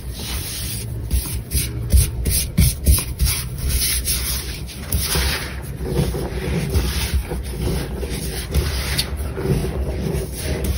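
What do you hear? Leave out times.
Hands squeezing, crumbling and rubbing a heap of baking soda powder: a soft, continuous scratchy crunching and rustling.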